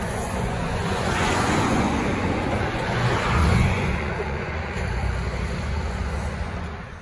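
Cars driving past on a road: tyre and engine noise that swells as vehicles go by, loudest about four seconds in, and drops off near the end.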